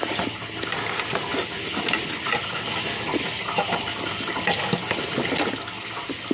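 Engine coolant trickling and dripping from a half-loosened water pump into a drain pan: a soft steady patter with scattered small ticks of drops.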